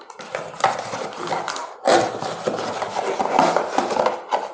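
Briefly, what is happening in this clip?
Plastic packaging crinkling and a cardboard box rustling as bagged plastic toy pieces and clay tubs are handled and pulled out, with irregular clicks and a few sharper knocks.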